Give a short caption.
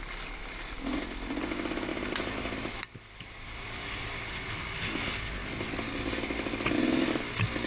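Dirt bike engine revving up and down as the bike climbs a rough trail.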